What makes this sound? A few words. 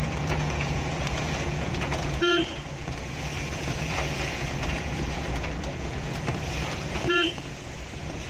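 vehicle horn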